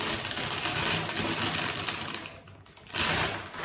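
A clear plastic cosmetics packet crinkling and crackling as it is handled and opened, in one run of about two and a half seconds and then a shorter burst about three seconds in.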